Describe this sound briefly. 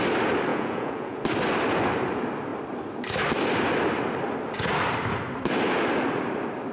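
Professional aerial fireworks display: shell bursts going off in quick succession, loud bangs overlapping one another with their echoes, starting abruptly at the outset.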